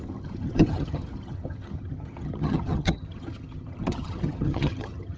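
Handling noise in a small metal fishing boat: irregular knocks and rustling as a landing net is grabbed and swung out, with the sharpest knock about half a second in. Water splashes near the end as the net goes into the water under a hooked striped bass.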